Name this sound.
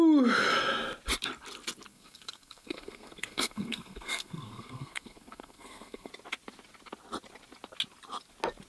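chewing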